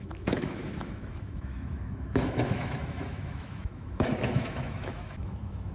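Three sharp explosive bangs about two seconds apart, the middle one loudest, each followed by about a second of echo.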